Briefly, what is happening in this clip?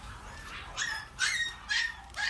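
Two small mixed-breed puppies play-fighting, giving short whines and yips.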